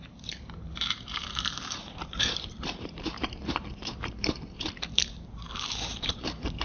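Crispy homemade potato fries being bitten and chewed, a dense run of crisp crunching that starts about half a second in.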